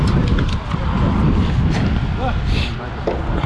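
Indistinct voices of people talking nearby, over a steady low rumble, with a few faint ticks.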